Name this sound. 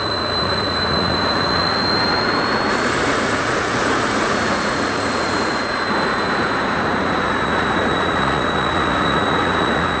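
wind noise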